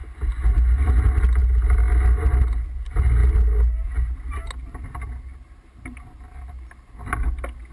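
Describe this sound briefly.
Wind buffeting the microphone in irregular gusts over water rushing along the hull of a Tripp 37 sailboat under way, with scattered sharp knocks.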